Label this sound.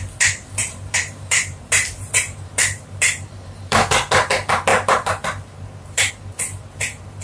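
finger snapping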